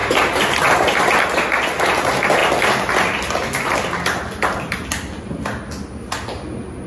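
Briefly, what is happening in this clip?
A group of people applauding by hand.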